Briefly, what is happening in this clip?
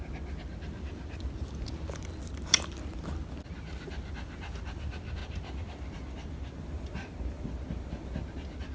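Small dog panting softly.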